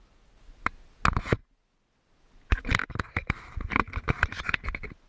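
Close handling noise from gear and clothing against the camera: a short cluster of sharp knocks and clicks, then a dense run of knocks, clicks and rubbing from about two and a half seconds in.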